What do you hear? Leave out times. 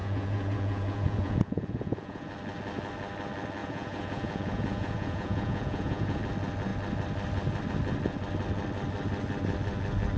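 Niga FC05-50 18-inch mini ceiling fan running.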